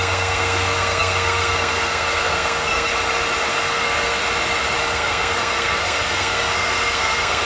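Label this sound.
heat gun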